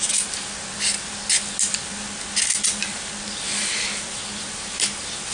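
Chisel-ground knife blade shaving the peel off a raw carrot: short crisp scraping strokes and sharp snicks as strips come away, with a single sharp click about five seconds in.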